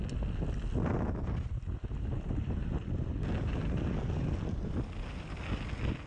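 Wind rushing over an action camera's microphone as a mountain bike runs fast down a snowy trail, with the rumble of the tyres on the ground underneath.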